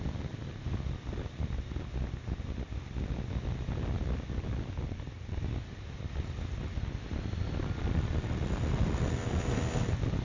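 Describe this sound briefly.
Wind rushing over a mirror-mounted camera on a moving motorcycle, with the Triumph Tiger 955i's three-cylinder engine running underneath.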